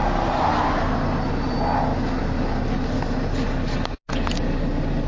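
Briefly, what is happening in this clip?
Volvo B9TL double-decker bus's six-cylinder diesel working hard under way, heard from a passenger seat inside.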